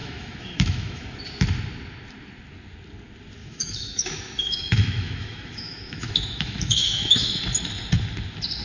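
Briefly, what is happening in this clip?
Basketball game.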